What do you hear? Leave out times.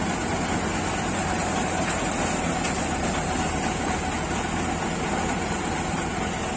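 Ford tractor driving a J.S. multicrop thresher that is threshing urad (black gram) plants. The tractor engine, thresher drum and blower make a loud, steady machine drone with a high hiss.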